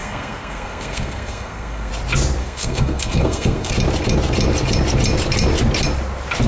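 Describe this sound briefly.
MacPherson strut being rocked back and forth by hand in the steering knuckle's split clamp.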